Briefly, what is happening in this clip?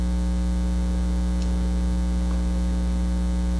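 Steady electrical mains hum carried in the sound system's audio feed, a low hum with a buzzy edge that does not change.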